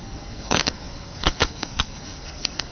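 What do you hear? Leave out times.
Irregular sharp clicks and crackles over a faint hiss: static on the audio channel of an analog FPV video link that has no microphone fitted.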